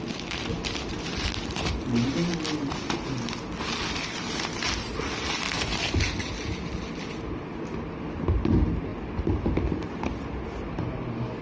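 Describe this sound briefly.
Bubble wrap rustling with many small clicks as it is pulled off a smartphone box.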